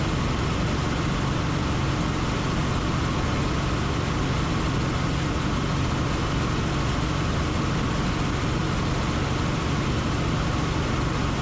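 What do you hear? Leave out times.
Helicopter in flight: the steady, loud drone of its rotor and turbine engine, unchanging throughout.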